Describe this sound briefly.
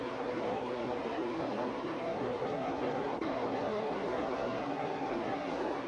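Fast stream water rushing through rapids.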